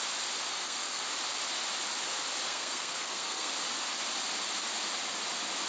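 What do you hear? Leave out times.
Beaverkill River rushing steadily over rapids, an even, unbroken wash of moving water.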